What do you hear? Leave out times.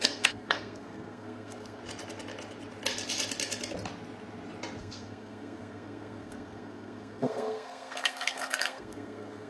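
Scattered light metallic clicks and clattering, as of small metal parts being handled and fitted, over a steady low hum.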